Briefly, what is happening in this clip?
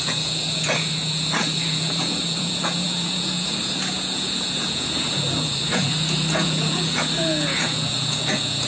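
Crickets chirring steadily, with a few sharp clicks over it.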